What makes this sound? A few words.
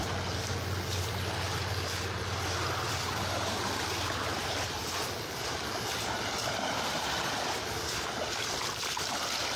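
waves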